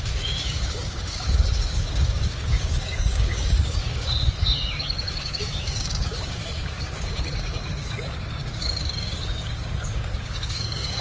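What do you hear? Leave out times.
Birds chirping, with several short rapid trills and a run of quick falling chirps, over a steady low rumble.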